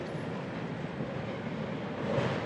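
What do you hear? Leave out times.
Freight train flatcars rolling past on steel wheels: a loud clatter of wheels over the rail joints with a steady ringing hum.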